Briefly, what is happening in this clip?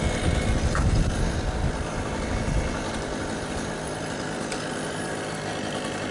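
An engine idling steadily.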